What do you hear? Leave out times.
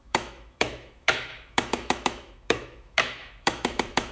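Wall light switch flicked over and over in an uneven rhythm: sharp clicks, some single and some in quick runs of three or four, each with a short echoing tail.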